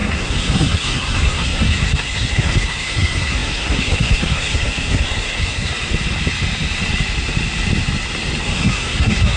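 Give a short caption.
Ride noise from a mountain bike rolling fast down a dirt singletrack: wind buffeting the camera microphone over a low rumble of tyres on dirt, with many small knocks and rattles from bumps.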